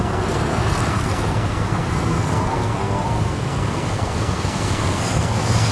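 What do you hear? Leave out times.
Busy street traffic: cars and buses running past in a steady rumble.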